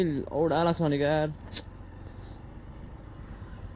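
A voice calls out in long, drawn-out, wavering notes for about a second and a half. After that the motorcycle's engine and wind noise carry on steadily at riding speed, with one sharp click just under two seconds in.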